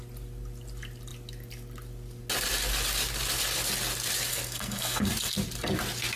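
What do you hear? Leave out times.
Kitchen food-prep sounds over a steady low hum: clatter and clinks of a metal fork and tin can as luncheon meat is prised out.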